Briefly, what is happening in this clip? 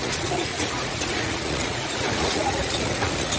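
Heavy rain falling steadily, with a few brief sharper hits from single drops or splashes.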